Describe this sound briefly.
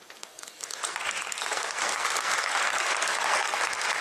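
Audience applauding.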